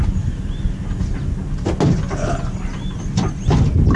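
Wooden wall cabinet being handled and shifted: a sharp knock about two seconds in, a couple of faint squeaks, then several lighter knocks near the end, over a steady low rumble.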